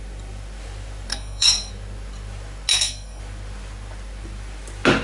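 A metal fork clinks twice against a ceramic dessert plate, a little over a second apart. Near the end there is a duller knock as the plate is set down on the worktop.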